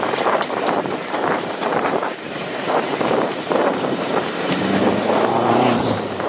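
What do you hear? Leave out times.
VIA Rail passenger train passing, its diesel locomotive running and the coaches' wheels rolling and clicking over the rails in a steady rush of rail noise.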